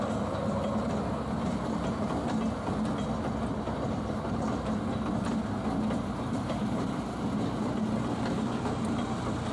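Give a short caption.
Convoy of Colas Rail Freight Class 70 diesel locomotives.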